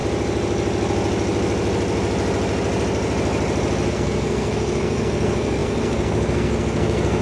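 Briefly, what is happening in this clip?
Reciprocating refrigeration compressors running in a cold storage plant room: a loud, steady machine drone with a fast, even pulsing.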